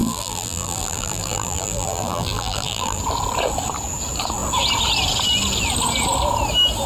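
Savanna ambience: several birds chirping and calling in short, scattered notes over a steady high-pitched hiss. A man's voice trails off in the first half-second.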